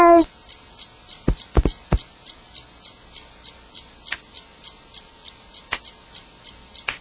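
A domestic cat meows once, a short call that rises and falls. Afterwards come several sharp, scattered clicks over a faint, regular ticking of about three ticks a second.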